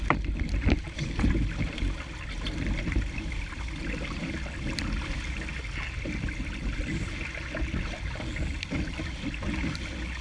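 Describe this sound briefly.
Wind buffeting a deck-mounted camera's microphone on a single-handed sailing dinghy under way, a heavy gusting rumble, over water rushing and slapping along the hull, with scattered splashes of spray.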